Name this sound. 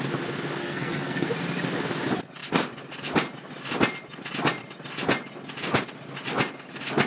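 forging hammer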